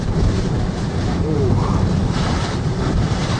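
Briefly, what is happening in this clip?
Hurricane-force wind and heavy rain: a loud, steady rush of noise, with wind buffeting the microphone.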